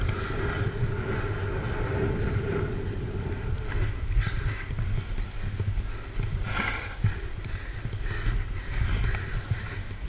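Snowboard sliding and carving down a snow slope, its edge scraping the snow in rasps that come and go with the turns, under a steady low rumble of wind buffeting the GoPro's microphone.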